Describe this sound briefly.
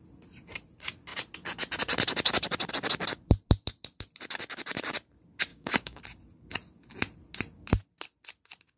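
Fingers rubbing and clicking close to the microphone as a hearing-test sound.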